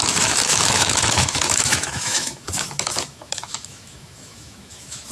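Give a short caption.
Flour being tipped and shaken out of a small cup into a ceramic bowl.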